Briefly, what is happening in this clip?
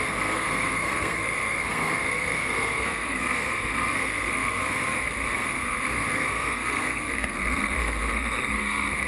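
Open-wheel dirt race car engine running hard on track, heard from a cockpit-mounted camera: a loud, steady engine drone.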